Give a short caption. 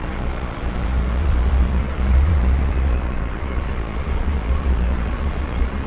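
City park ambience.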